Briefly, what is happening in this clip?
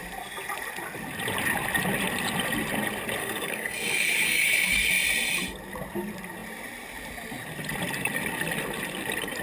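Scuba diver breathing through a regulator, heard underwater.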